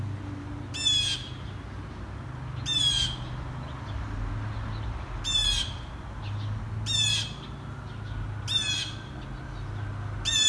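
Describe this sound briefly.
A hawk calling over and over.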